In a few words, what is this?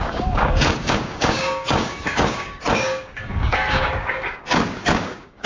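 pistol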